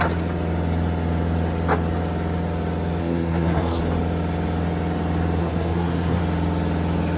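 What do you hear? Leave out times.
Timber King 2000 sawmill's engine running at a steady speed, with a few brief sharp clicks.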